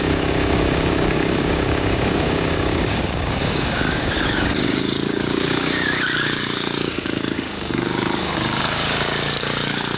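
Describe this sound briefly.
Go-kart's 10-horsepower Kohler single-cylinder turbo diesel running hard under load as the kart is driven.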